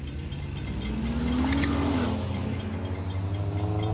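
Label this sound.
car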